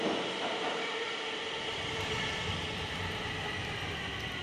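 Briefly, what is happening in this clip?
Metro train running through an underground station: a steady rumble and hiss with a faint, even whine held underneath.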